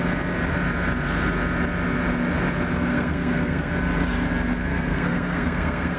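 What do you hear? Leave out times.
Wood pellet biomass burner running, with a steady mechanical hum and several high whining tones, like a motor-driven fan.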